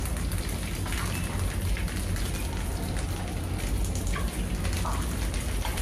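Many rats pattering and scrabbling over a wire-mesh trap and a tiled floor: a steady light pattering with a few short sharp clicks or squeaks in it.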